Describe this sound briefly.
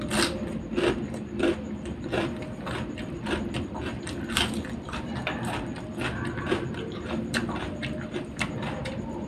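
A person eating chicken biryani by hand, close to the microphone: a steady run of short, wet clicks and smacks from chewing and from fingers squishing and mixing the rice and gravy.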